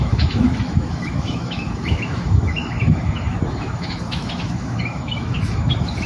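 Small birds chirping: many short, high chirps scattered throughout, over a low rumble of background noise.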